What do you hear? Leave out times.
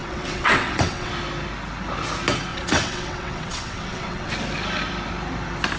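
Steel forming-head parts knocking and clinking as they are fitted together by hand: a dozen or so separate metal knocks.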